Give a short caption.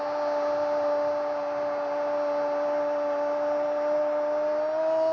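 A male football commentator's long, held "gol" shout.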